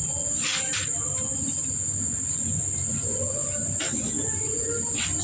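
A steady, high-pitched insect trill, with a few faint clicks scattered through it.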